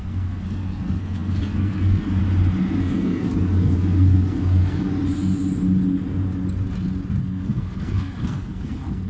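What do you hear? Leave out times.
Electric locomotive hauling a freight train passes at speed.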